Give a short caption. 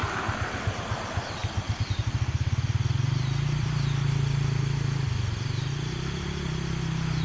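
An engine running.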